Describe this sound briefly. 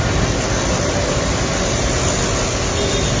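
Steady low rumble of an idling engine under an even background hiss.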